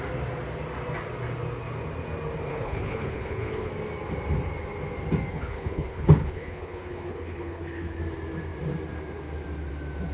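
Seibu 2000 series electric train with field-chopper control, heard from inside the car while slowing into a station: the traction motor and gear whine falls steadily in pitch over a low running rumble. Wheels click over the track, with one sharp knock about six seconds in.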